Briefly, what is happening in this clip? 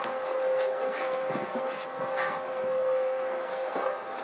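Electric drum concrete mixer running with a steady motor hum, under scrapes and knocks of a shovel working at cement bags in a wheelbarrow.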